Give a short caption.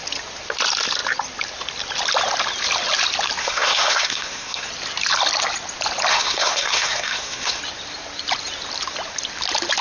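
Hands sloshing and splashing in shallow muddy water, in short irregular bursts, as they grope through the mud for fish.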